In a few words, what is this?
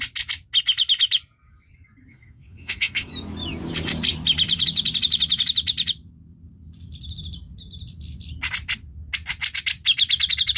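bulbul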